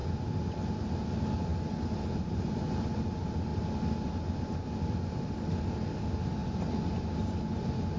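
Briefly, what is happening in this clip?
Airbus A380 cabin noise during the climb after takeoff: the wing engines and the air rushing past make a steady low rumble heard from a seat beside the engines.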